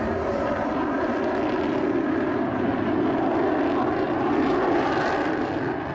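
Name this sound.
jet engine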